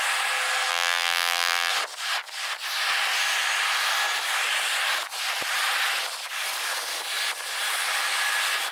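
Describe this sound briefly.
Airport aircraft noise sped up fourfold: a steady hissing rush with almost no low end, broken by a few brief dips.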